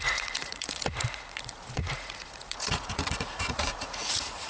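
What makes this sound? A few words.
axe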